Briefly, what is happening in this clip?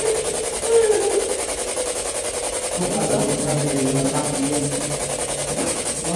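Steady hiss.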